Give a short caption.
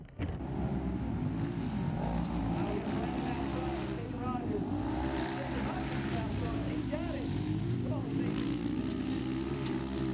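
Side-by-side UTV engines revving hard under load on a steep dirt hill climb, their pitch rising and falling again and again.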